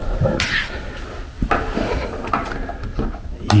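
Light handling of USB cables and plugs on a wooden table: a few faint, short clicks and knocks.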